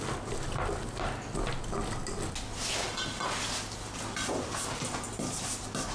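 Stainless steel mixing bowls handled on a wooden table: scattered light clinks and knocks, first as a pork and onion filling is mixed by hand in one bowl, then as a bowl of dough is tipped out onto a floured board.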